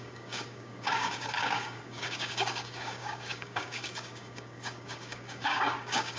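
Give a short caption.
Oil-painting brush working against the canvas and palette: a run of short, irregular scratchy strokes and taps.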